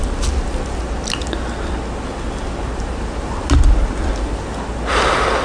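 Close-miked eating sounds: quiet chewing and a few small clicks, with a low thump a little past halfway. About four and a half seconds in, a breathy rush of air lasting about a second, a puff of breath blown over hot ramyun noodles held up on chopsticks.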